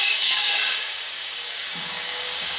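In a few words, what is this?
scraping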